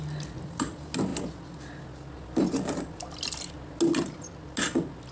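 A metal ladle stirs coconut milk in a steel pot, with liquid sloshing and several sharp knocks of the ladle against the pot, the loudest about three and a half seconds in.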